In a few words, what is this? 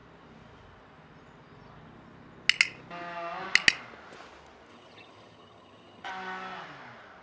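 clicker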